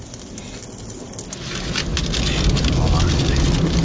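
Wood embers crackling under sausages grilling on skewers. About two seconds in, a louder low rumbling noise comes in beneath the crackle.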